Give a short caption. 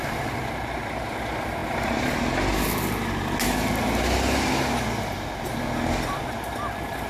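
Diesel engine of a log skidder running and working, its note rising and falling in level.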